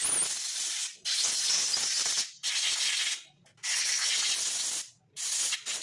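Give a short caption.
Compressed air hissing from a hose-fed blow-gun nozzle aimed into a removed throttle body, cleaning it out. The air comes in a series of long blasts, each cut off suddenly for a moment before the next.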